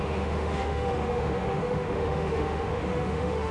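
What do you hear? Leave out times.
Bobcat S250 skid steer's Kubota V3300 four-cylinder turbo diesel running steadily as the loader drives across gravel.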